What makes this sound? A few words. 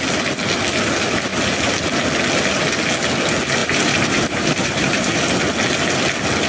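rain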